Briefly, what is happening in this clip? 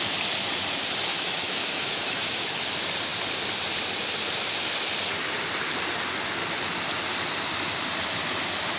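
Stream water rushing over boulders in small cascades, a steady rushing noise.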